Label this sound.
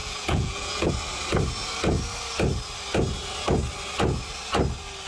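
hammer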